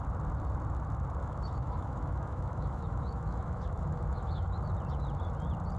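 Small birds chirping in short, quick notes over a steady low outdoor rumble.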